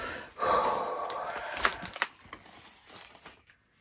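A man blowing out a long, tense breath through pursed lips, with a couple of sharp clicks near its end. Then faint rustling of paper packaging being handled.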